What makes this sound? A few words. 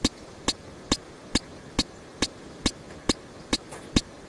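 click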